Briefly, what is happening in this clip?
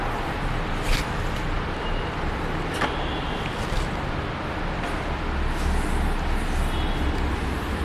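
Steady low rumble of background noise.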